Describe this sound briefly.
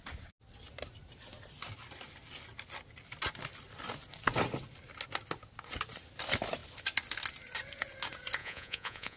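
Irregular tearing and crackling of plant material worked by hand, with scattered light clicks and a few louder snaps.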